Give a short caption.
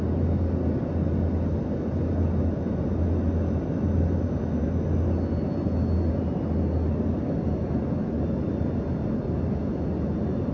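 Steady cabin noise inside an Embraer ERJ-145 regional jet: a constant low rumble and rush from its two rear-mounted Rolls-Royce AE 3007 turbofans, with a deep hum underneath and faint high whines.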